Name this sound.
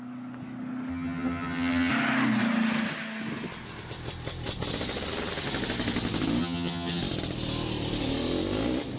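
car engine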